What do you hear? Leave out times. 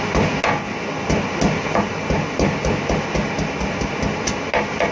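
Kitchen knife chopping garlic cloves on a wooden cutting board.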